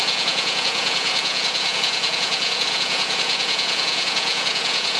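Homemade three-cylinder engine, built from small single-cylinder engines joined on a common shaft, running steadily with fast, even firing pulses.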